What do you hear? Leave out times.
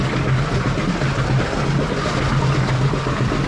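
A boat under way on calm water: a steady low hum with water rushing and sloshing along the hull.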